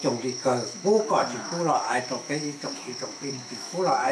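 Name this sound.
cricket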